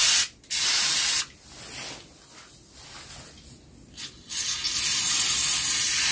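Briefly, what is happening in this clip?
Aerosol spray can of cleaner sprayed onto a diesel engine. A few short squirts come first.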